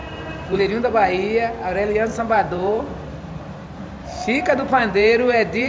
Ladeira do Carmo, Salvador - BA, Brasil - Samba da Dona Chica
Atividade requisitada para a disciplina de Sonorização, ministrada pela professora Marina Mapurunga, do curso de cinema e audiovisual da Universidade Federal do Recôncavo da Bahia (UFRB). Audio captado no Museu Casa do Benin.